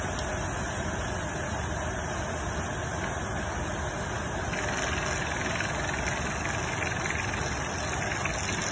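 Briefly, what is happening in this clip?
Crawler-mounted water well drilling rig running steadily: engine noise mixed with the hiss and rush of water and air spraying from the drill head.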